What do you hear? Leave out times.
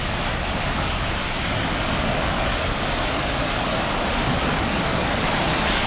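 Sea surf crashing against limestone cliffs and washing off the rock shelves in a steady roar of water, with wind buffeting the microphone.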